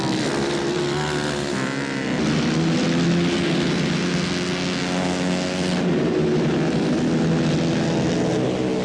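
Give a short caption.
150 cc racing kart engines running hard on a dirt track, their pitch repeatedly rising and falling as the karts accelerate down the straights and ease off into the corners, with more than one engine heard at once.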